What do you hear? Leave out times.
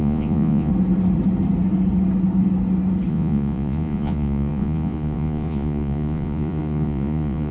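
Steady low rumble inside an airliner cabin as the jet taxis after landing, with its engines running. A few faint clicks and rattles come through here and there.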